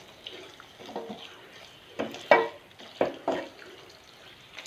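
Wooden spatula stirring and scraping thick chicken masala around a stainless steel pan: a series of short, irregular scrapes and soft knocks, some with a brief squeak.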